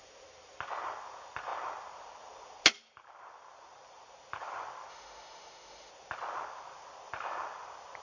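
A single loud, sharp snap from an Excalibur Matrix Bulldog recurve crossbow as it is fired, about two and a half seconds in. Several softer, short fading sounds of unclear source come before and after it.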